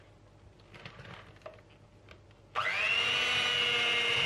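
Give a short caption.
Electric hand mixer beating cake batter in a plastic bowl, running steadily with a high whine.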